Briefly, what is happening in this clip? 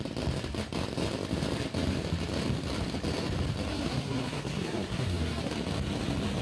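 Firecrackers and ground fireworks going off in rapid, close-packed bangs.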